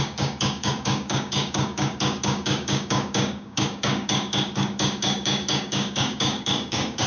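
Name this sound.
ratchet wrench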